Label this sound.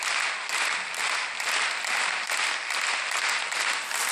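crowd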